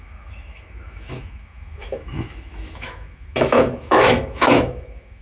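Plastic starter shroud of a push mower being handled against the engine. It is faint at first, then about three and a half seconds in come three sharp knocks and rattles about half a second apart, with one more near the end.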